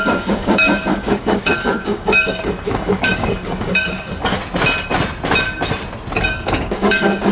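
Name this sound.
steam locomotive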